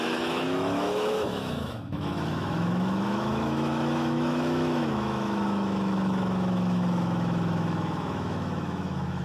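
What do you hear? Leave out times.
Chevrolet C10 pickup's swapped-in 6.0-litre LS V8, running on open headers with no exhaust pipes, revving hard in a burnout with the rear tyre spinning.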